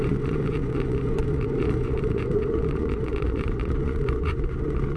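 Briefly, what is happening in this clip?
Snowmobile engine running under way.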